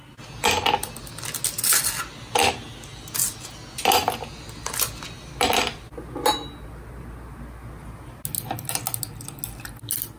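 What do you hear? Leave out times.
Ice cubes dropped one at a time into a ceramic mug.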